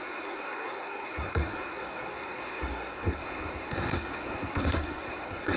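Knife chopping an onion on a chopping board: five sharp knocks, the first about a second in and the rest coming closer together near the end.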